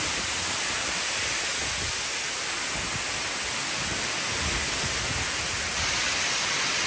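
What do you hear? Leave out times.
Heavy tropical rain pouring steadily in a strong wind through palm trees.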